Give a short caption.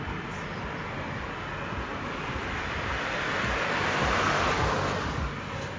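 Road traffic passing.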